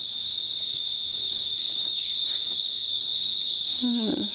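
Insects trilling steadily at one high pitch, without a break.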